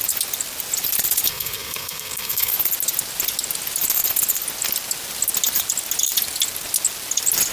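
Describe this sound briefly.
Strands of fine 2.5 mm chair cane being threaded and pulled through a woven cane seat: faint, irregular scratchy rustles and light clicks as the cane slides against the weave.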